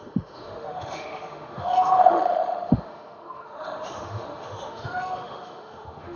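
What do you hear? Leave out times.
Basketball being dribbled on a hardwood gym floor.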